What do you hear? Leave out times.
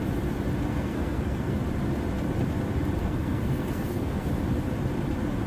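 Vehicle driving along a snow-covered trail, heard from inside the cab: a steady, even rumble of engine and tyres.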